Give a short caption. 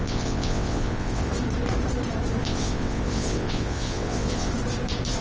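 Chalk scratching and tapping on a chalkboard as a line of script is written, in many short strokes over a steady low background hum.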